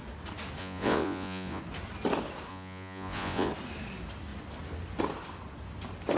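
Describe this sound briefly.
Tennis ball struck back and forth by racquets in a baseline rally on a clay court.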